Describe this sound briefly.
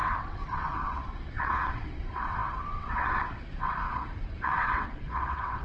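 Quick, rhythmic breathing of a stratospheric skydiver in freefall inside his pressure-suit helmet, heard over a thin radio link.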